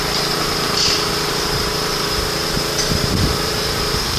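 Small motor of a ride-on miniature locomotive running with a steady hum, which stops shortly before the end, with a few light knocks about three seconds in.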